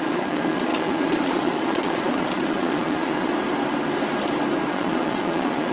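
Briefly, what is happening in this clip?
Keys clicking irregularly on a wireless Bluetooth keyboard as text is typed, over a steady background hum.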